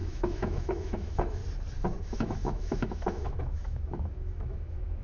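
Fluffy duster brush, its spinning motor off, rubbed by hand along window-blind slats. The slats give irregular light clicks and rattles that thin out after about three seconds.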